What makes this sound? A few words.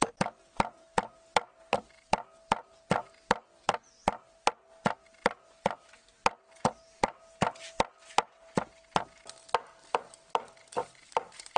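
knife chopping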